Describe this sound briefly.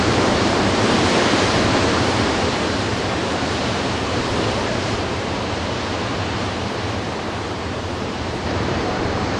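Steady rush of ocean surf and wind on a rocky shore, swelling and easing slowly.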